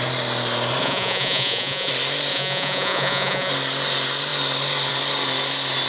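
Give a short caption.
Super Farm pulling tractor's turbocharged diesel engine running at the line.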